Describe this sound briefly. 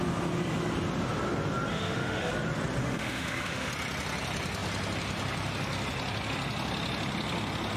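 A few light clinks.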